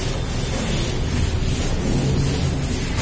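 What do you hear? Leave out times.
A duster rubbing chalk off a blackboard in quick back-and-forth wipes.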